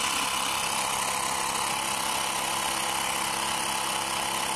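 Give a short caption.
Xiaomi Mi Portable Electric Air Compressor running, its small motor and pump buzzing steadily as it pumps air into a tyre through its screw-on hose. It starts abruptly.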